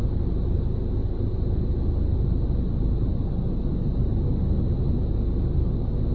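Steady low rumble inside a parked car, even throughout, with a faint steady high tone above it.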